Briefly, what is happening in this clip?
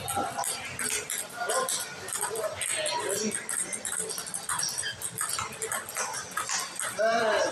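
Table tennis rally: the celluloid-type ball clicking off the paddles and table again and again. Voices run underneath.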